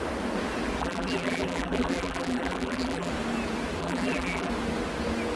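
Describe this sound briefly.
Small birds chirping now and then over a steady low rumble with a faint hum.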